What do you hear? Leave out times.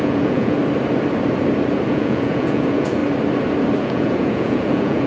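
Alstom R160A New York City subway train running on the track.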